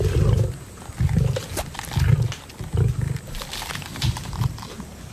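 Lions growling at a kill: a series of short, low growls about a second apart, with small crackling sounds of feeding between them.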